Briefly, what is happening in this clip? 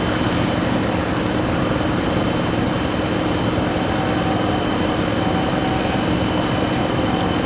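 Large container ship passing close by, its engines and machinery giving a steady low drone with a constant hum over it.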